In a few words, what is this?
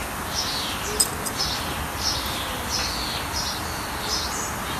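bird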